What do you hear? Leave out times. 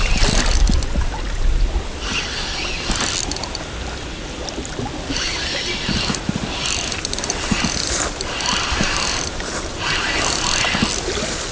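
Spinning reel cranked in stretches as a lure is retrieved, its gears giving a fast, fine ticking whirr.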